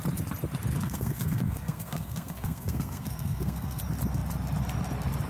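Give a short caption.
Hooves of ridden horses clip-clopping on a dirt track, a steady run of hoofbeats.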